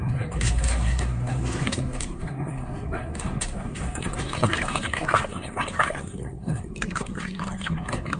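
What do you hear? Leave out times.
Nutrias drinking from a water dish, lapping and splashing the water with many small clicks and sloshes.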